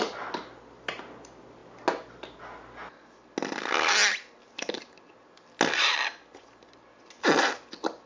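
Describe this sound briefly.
Slime pressed into the small plastic fart pot of a Horrible Science Slippery Slime kit, squeezing out air in short squelchy fart noises.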